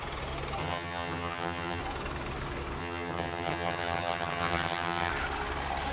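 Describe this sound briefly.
Helicopter flying low overhead, its rotor and engine a steady low drone, with a beach crowd's chatter underneath.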